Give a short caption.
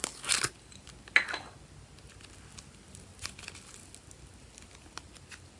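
Hands handling slime, soft clay and small plastic charms: scattered soft clicks and crackles.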